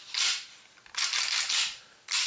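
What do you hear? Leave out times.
Metal slide of a chrome WE M9 Long gas blowback airsoft pistol being slid onto the frame rails and into place: a series of about six short metallic scrapes and clicks.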